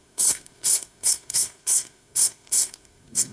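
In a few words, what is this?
spray can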